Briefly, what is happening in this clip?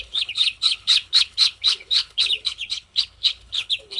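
Several ducklings peeping non-stop in a rapid string of short, high cheeps.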